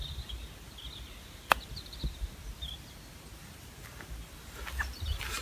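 A single crisp click of a 9 iron striking a golf ball on a chip shot, about one and a half seconds in, with faint bird chirps around it.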